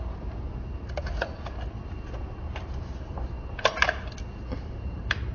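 Light clicks and taps of a plastic Sony Dream Machine clock radio being turned over in the hands. A cluster of sharper clicks comes about three and a half seconds in, over a low steady hum.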